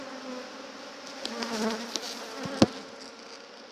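Honey bees buzzing around an opened hive, with a wavering hum from a bee flying close by about halfway through. A single sharp knock comes a little before the three-second mark.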